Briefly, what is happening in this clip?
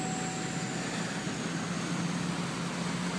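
Vehicle interior engine hum and road noise while driving.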